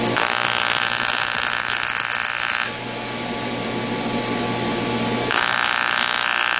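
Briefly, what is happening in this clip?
Low-amperage AC TIG welding arc on a thin aluminum can, buzzing with a hiss in separate bursts.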